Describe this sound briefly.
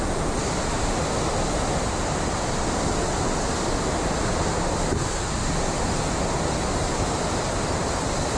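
Steady rush of water from a FlowRider sheet-wave surf machine, a thin sheet of pumped water racing up the padded incline, heard close at the water's surface. The sound is loud and even, without a break.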